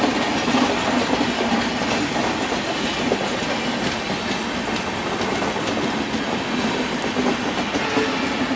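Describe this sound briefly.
Express train coaches rolling past with a steady clickety-clack of wheels over rail joints.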